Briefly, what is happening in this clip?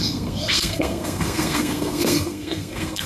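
A man chewing a mouthful of food.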